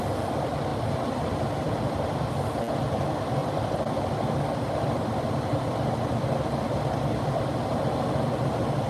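Steady road and tyre noise heard inside a car cruising at motorway speed, with a brief dropout at the very start.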